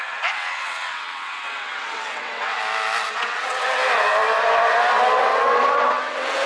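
Racing sidecar outfits going by at full speed, their 600cc four-stroke engines running at high revs. The engine pitch climbs as the outfits approach, is loudest about four and a half to five and a half seconds in as one passes close, and then drops away as it goes by.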